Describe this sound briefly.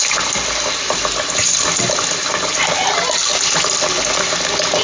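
Slices of ripe plantain frying in hot oil: a steady crackling sizzle.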